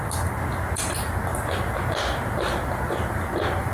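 Close-miked chewing of Turkestan clay: a string of small crunches and mouth clicks, about two a second, over a low steady hum.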